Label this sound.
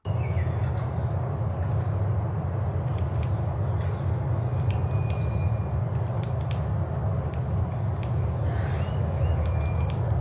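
barbet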